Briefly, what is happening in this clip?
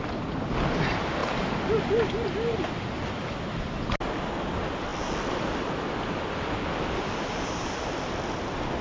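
Heavy ocean swell surging and washing over coastal rocks, with wind buffeting the microphone.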